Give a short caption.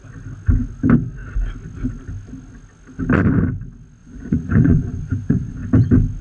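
Irregular knocks and thumps on wooden dock boards as a metal-framed crab trap is handled and shifted about.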